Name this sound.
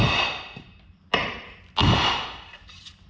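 maul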